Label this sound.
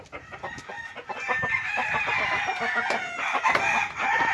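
rooster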